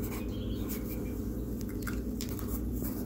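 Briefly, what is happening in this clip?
Handling noise on a phone's microphone: a steady low rumble with many small scratches and rustles as hair and skin brush against it.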